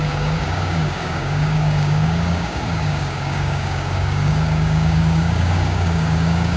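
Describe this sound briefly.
A Toyota LandCruiser 100 Series four-wheel drive's engine pulling the vehicle through a river crossing.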